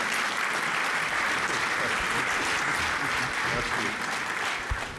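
Audience applauding in a conference hall, dying away near the end.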